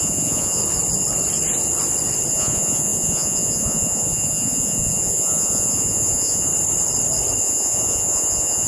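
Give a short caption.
Steady night chorus of crickets and other insects, a continuous high shrill.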